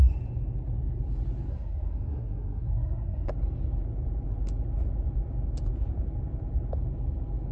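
Steady low rumble of a car heard from inside its cabin, with a single thump just after the start and a few faint clicks.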